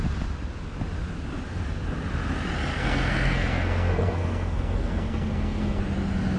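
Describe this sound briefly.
Street traffic: motor vehicles driving past close by, their engines rising and falling in pitch.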